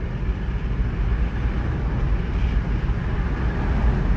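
Steady low rumble with a hiss on top, an unchanging background noise with no distinct events.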